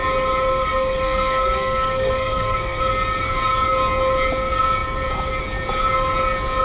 'playing' old farm equiment found in the woods - KODAMA session
Hitoshi Kojo 'playing' a found object located in the woods next to La Pommerie. Recorded during KODAMA residency August 2009